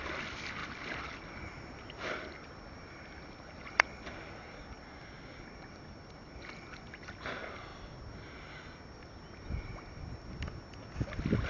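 Lake water splashing and lapping at the surface during front-crawl swimming, with a few soft stroke splashes and one sharp click about three and a half seconds in. Louder low sloshing of water against the camera near the end.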